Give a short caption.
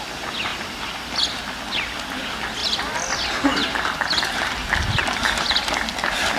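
Outdoor street ambience with many short high chirps of small birds throughout and spectators' voices.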